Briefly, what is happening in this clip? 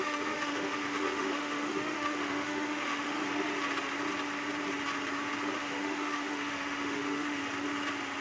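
Electric blender running steadily at full speed, a constant motor whine over the churn of its contents.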